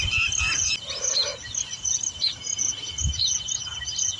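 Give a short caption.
Male baya weaver singing: a rapid, faint stream of short, high chirps.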